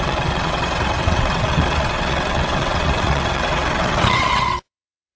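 Tractor engine running steadily, a low even rumble, which cuts off abruptly near the end just after a brief high tone.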